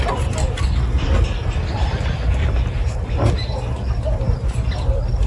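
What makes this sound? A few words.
enrichment ball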